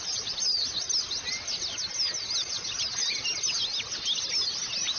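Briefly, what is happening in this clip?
A crowd of white-eyes (pleci) chirping together: a dense, unbroken twittering of many quick, high chirps and short trills overlapping one another.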